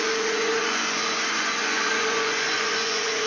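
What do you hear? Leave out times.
ProTeam commercial backpack vacuum running steadily while its floor tool is pushed over carpet: a constant motor hum with one held tone, broken by a few faint knocks.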